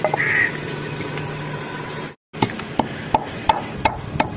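Long wooden pestle pounding garlic cloves and coriander seeds in a heavy wooden mortar. A regular run of wooden thuds, about three strikes a second, starts about halfway in.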